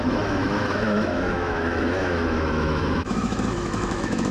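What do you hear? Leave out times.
Dirt bike engine being ridden hard, revving up and down over and over.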